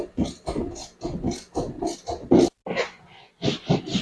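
Cloth wiped briskly back and forth over a golf-cart seat-back cover, a quick run of rubbing strokes about four a second that slows to a few single strokes near the end.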